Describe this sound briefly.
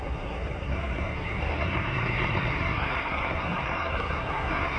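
Jeep Renegade Trailhawk's 2.0 MultiJet four-cylinder turbodiesel running at low revs as the SUV crawls off-road.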